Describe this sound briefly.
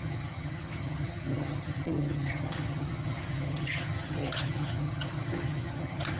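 Crickets trilling in one steady high-pitched tone, over a low rumble. Light clicks and taps come scattered through it.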